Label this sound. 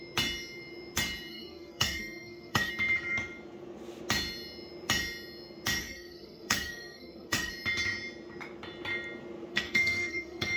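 hammer on anvil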